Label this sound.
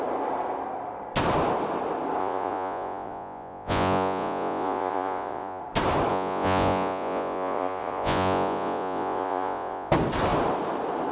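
handgun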